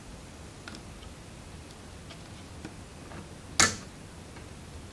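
Switch clicks from a PIC-controlled relay board: a few faint ticks, then one sharp, much louder click a little under four seconds in.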